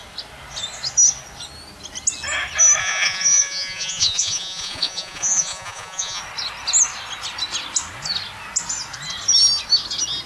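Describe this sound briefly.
Birdsong: a steady scatter of short, high chirps and calls from small birds.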